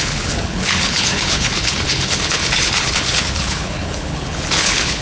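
Hands rubbing and squeezing wet, soapy cotton cloth in a steel bowl of lukewarm water: water splashing and dripping a few times, with a soft squelch of the wet fabric.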